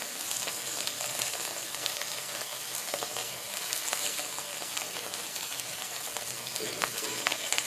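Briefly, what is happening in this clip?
Tomato and spice masala frying in hot oil in a kadai: a steady sizzle with small crackles.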